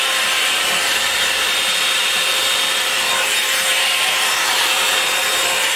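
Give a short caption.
Revlon Perfect Heat Perfectionist 2-in-1 dryer brush running.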